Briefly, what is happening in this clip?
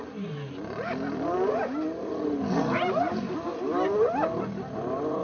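Spotted hyenas and lions in a confrontation.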